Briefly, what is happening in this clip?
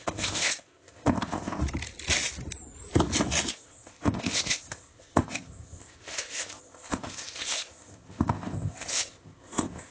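Watermelon rind cracking and being torn off by hand.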